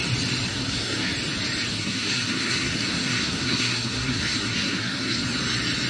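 Helicopter turbine engines running on the pad: a steady whine over a low rumble, holding level throughout.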